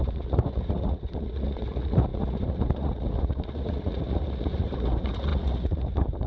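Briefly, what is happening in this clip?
Heavy wind buffeting the microphone over the rattle of a mountain bike rolling fast downhill on a gravel road, with many small knocks and clatters from the frame and tyres on the loose surface.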